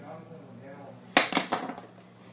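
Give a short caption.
Ballpark background sound: faint distant voices over a steady low hum.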